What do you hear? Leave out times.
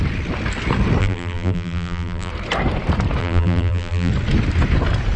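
Mountain bike rolling fast down a dirt singletrack.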